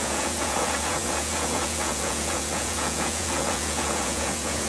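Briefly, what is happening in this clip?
Pressure washer running, its water jet hissing steadily against a motorcycle over a steady low hum from the machine.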